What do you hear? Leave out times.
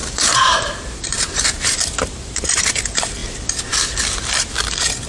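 A knife blade scraping and chipping at hard-packed dirt, with a brush sweeping loose soil away: a fast, irregular run of sharp scrapes and clicks.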